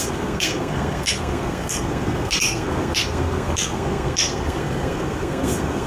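African grey parrot making a series of short, sharp beak clicks, about one every half second to second, the loudest about two and a half seconds in.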